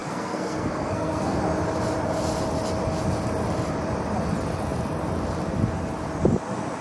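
Boeing 737 airliner's jet engines heard from the ground as it flies its final approach, a steady noise with a faint steady whine through it. About six and a half seconds in the low rumble drops away and short faint sounds come and go.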